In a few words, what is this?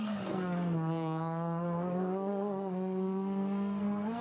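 rally car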